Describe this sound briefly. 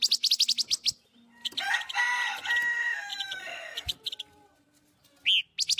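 Silver-eared mesia (pancawarna) singing in repeated bouts of short, quick whistled phrases.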